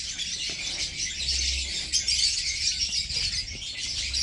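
Many small birds chirping at once in a steady, busy chorus.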